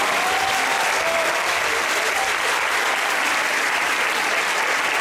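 Audience applauding steadily, with a few voices calling out in the first couple of seconds.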